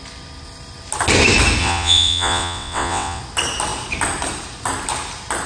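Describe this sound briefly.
Table tennis ball clicking off the rackets and the table in quick, even rallies.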